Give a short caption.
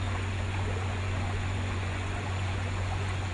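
A river boat's motor runs with a steady low hum under the rush of water and wind.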